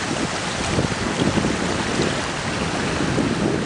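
Wind buffeting the microphone of a handheld camera in gusts, a loud, uneven rumble.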